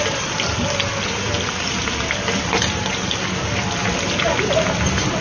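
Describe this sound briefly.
Slices of spicy luncheon meat sizzling steadily in hot oil in a frying pan.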